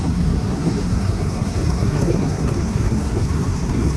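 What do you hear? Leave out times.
Hitachi Zaxis 210 crawler excavator's diesel engine running steadily as the machine works and moves over a bed of crushed rock. The sound grows slightly fainter as the excavator draws away.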